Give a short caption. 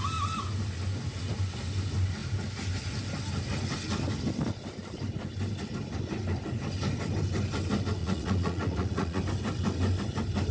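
Small steam tank engine working hard, its chimney exhaust beating steadily, heard from an open carriage just behind it over a continuous low rumble of the train.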